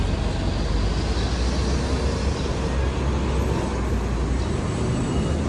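Steady city street traffic noise: a continuous low rumble of passing cars and other vehicles.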